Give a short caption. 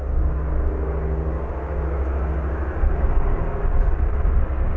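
Avro Lancaster's four Rolls-Royce Merlin V12 engines and propellers during a low pass.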